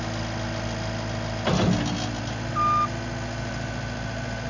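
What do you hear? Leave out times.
2014 Case TR270 compact track loader's diesel engine running steadily as the loader arms are raised and lowered.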